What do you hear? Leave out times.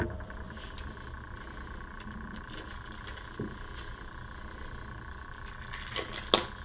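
Board-game cards and cardboard pieces being handled and set down on a table: a few sharp taps and knocks.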